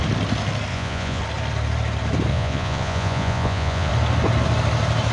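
Diesel tractor engines running steadily under load as the tractors pull rear blades through loose sand.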